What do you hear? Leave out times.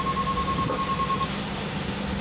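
Steady low hum of an idling vehicle engine.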